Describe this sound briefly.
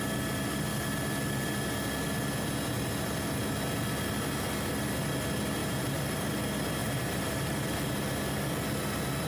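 Helicopter cabin noise in flight: a loud, steady engine and rotor drone with several steady high whining tones over it.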